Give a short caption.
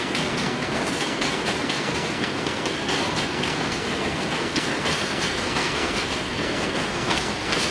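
New York City Subway train rolling into the station, its wheels rumbling and clacking over the rail joints.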